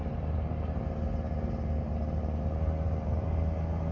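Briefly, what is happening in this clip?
Small ultralight aircraft engine running steadily.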